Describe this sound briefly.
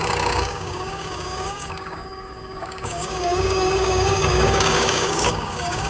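Drill press running, its bit boring pin holes into a hardwood handle.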